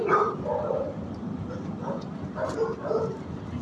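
Dogs barking and yipping in a shelter kennel: several short calls, a cluster near the start and another a little before the end.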